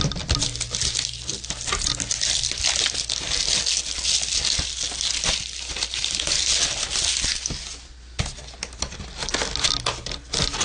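Plastic shrink-wrap being torn and crumpled off a cardboard box of trading cards, a dense crackle that dies away about seven and a half seconds in. Scattered clicks follow as the cardboard box is handled and its lid opened.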